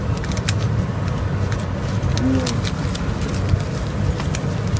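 Small packet being handled in the fingers, giving off scattered light clicks and crinkles over a steady low rumble.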